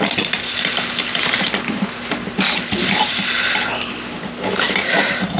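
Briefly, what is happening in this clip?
Old Diebold safe combination lock being worked by hand: irregular small metal clicks and ticks from its wheels and fence being moved, with light rustling and scraping in between.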